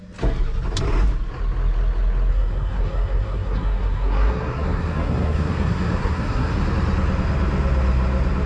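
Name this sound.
truck engine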